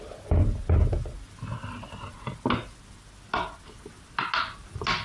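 Handling of an electric wafer maker: two dull knocks about half a second in, then a series of sharp clicks as its lid is shut down over the batter-filled mould.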